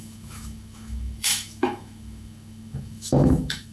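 Handling noises of a headlamp and tools being picked up and set down: two sharp clicks, then a louder dull thud about three seconds in and a few lighter clicks. A faint steady electrical hum runs underneath.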